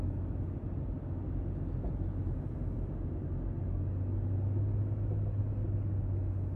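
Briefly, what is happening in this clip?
A car's engine and tyre rumble, heard from inside the cabin while driving along a paved road.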